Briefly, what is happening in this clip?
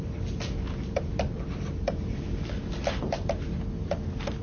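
Stylus tapping and clicking against a tablet screen while words are handwritten.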